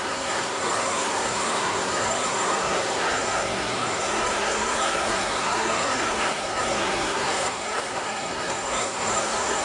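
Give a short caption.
Onboard electric motor and propeller of a 1.5 m Eagle Wing FPV model aircraft in flight.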